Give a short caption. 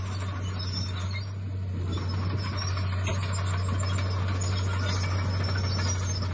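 Diesel engine of a Komatsu D51PX crawler bulldozer running steadily under load as a low drone.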